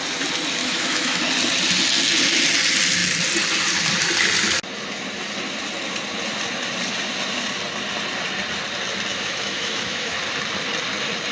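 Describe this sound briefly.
Model train running on the layout track, a steady whirring hiss of motor and wheels on rail.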